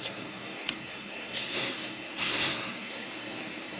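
A sharp click about a second in, then two short bursts of hissing, the second louder and about half a second long, from the welding manipulator as it is worked from its pendant controller.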